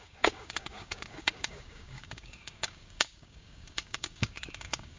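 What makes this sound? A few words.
hand saw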